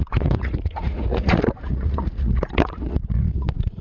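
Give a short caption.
Water sloshing and gurgling around a waterproof camera held under and just at the surface of a lake, with many irregular short knocks from the water and handling against the housing.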